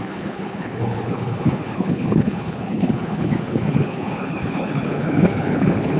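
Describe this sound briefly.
Amusement-park background: a steady low mechanical rumble with a few sharp knocks and, later on, several brief high squeals.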